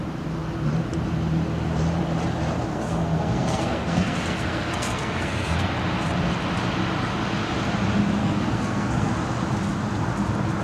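Diesel engines of Sherp amphibious ATVs running steadily as they drive through water over river ice, with a spell of splashing hiss about one and a half to four and a half seconds in and a few scattered clicks.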